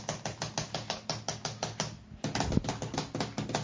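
Rapid typing on a laptop keyboard: a fast, even run of key clicks, several a second, with a brief pause about two seconds in.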